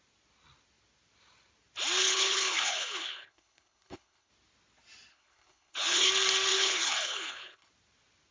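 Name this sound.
pencil sharpener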